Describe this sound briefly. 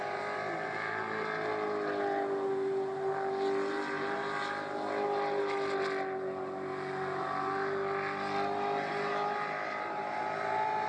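Jet sprint boat's engine running loud and hard through a timed qualifying run, holding a steady high pitch that wavers only slightly.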